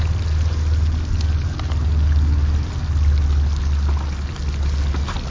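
Steady low roar of an outdoor propane burner heating a pot of fish curry, with a few faint soft plops and ticks as pieces of raw gilbaka fish are dropped into the curry.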